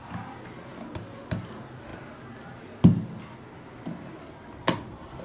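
About half a dozen scattered soft knocks and taps of dough being pressed out and a wooden rolling pin on a wooden rolling board, the loudest about two and a half seconds in.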